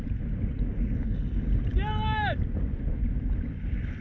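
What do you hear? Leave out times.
Choppy sea water sloshing and slapping around a camera held at the surface, with wind on the microphone, a steady low rumble.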